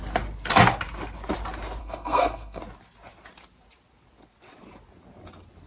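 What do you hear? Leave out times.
A leather handbag handled and turned over on a table.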